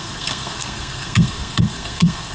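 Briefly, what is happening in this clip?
Pestle pounding red chilies in a stone mortar.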